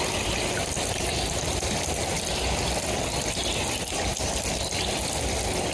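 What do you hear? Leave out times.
Spring water running steadily from metal pipe spouts, pouring and trickling onto the wet boards and ground and into plastic bottles being filled.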